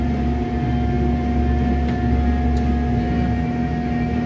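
Steady machine hum with a constant mid-pitched tone over a low rumble, with two faint clicks around one and a half and two and a half seconds in.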